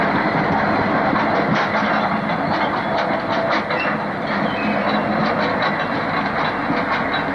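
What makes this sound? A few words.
freight train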